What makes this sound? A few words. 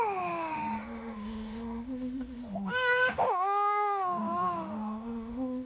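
baby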